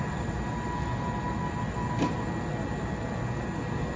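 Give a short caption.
Electric train running on the rails, a steady rumble of wheels and running gear.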